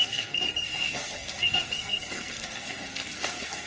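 A dog wading through shallow marsh water, the water sloshing and splashing around its legs. A few short high chirps come in clusters in the first two seconds and again near the end.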